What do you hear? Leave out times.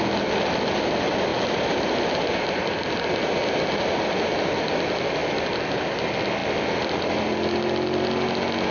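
Buell 1125R motorcycle riding at speed through bends.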